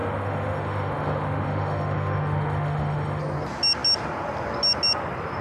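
Potensic drone remote controller sounding its low-battery warning: about four seconds in, pairs of short high beeps start, about one pair a second, three pairs in all. The warning means the drone's battery is low and it is time to land.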